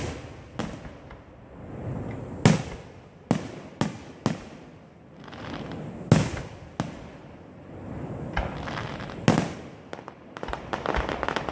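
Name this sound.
fireworks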